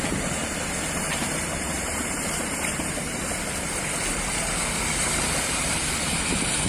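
Excursion boat's engine droning low and steady as it passes close by, over water lapping, with gusts of wind buffeting the microphone near the start and just before the end.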